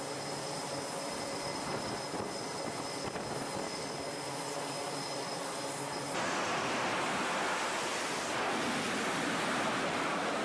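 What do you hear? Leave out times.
F/A-18 Hornet jet engines running at high power on a carrier flight deck.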